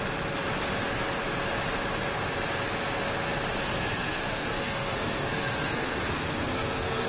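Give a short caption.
Cummins 1500 kW diesel generator set running at a steady speed, loud and even with a few constant whining tones over the engine noise.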